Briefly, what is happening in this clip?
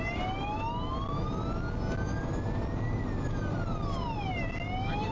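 Fire engine's wailing siren heard from inside the cab.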